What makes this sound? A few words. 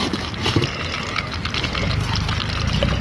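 eating snacks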